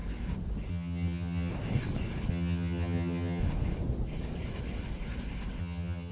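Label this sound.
scratching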